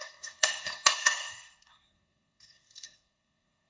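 A fork beating a raw egg in a small ceramic bowl: quick clicking taps of metal on the bowl for about the first second and a half, then stopping, with a few faint taps later on.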